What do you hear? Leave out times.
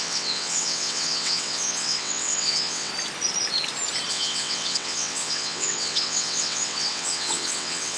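Several forest birds chirping and calling over a steady rush of flowing stream water.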